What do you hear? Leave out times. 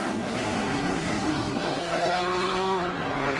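Classic racing motorcycle engines accelerating past on the circuit, the engine note climbing in pitch in two long sweeps.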